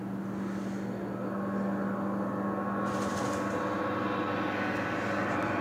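A steady low hum made of several held tones, slowly growing louder, with a brief higher rustle about three seconds in.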